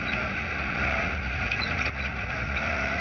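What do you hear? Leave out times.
Dirt-track race car's engine running steadily at a slow caution pace behind the pace truck, heard through the car's onboard camera, with no hard revving.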